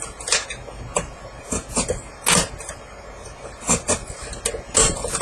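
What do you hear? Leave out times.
X-Acto knife blade cutting around the top of an aluminium soda can: irregular sharp clicks and ticks as the blade works through the thin metal.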